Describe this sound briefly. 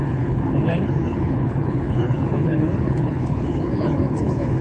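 Steady drone of an airliner's engines and airflow heard inside the passenger cabin, with faint talk of passengers over it.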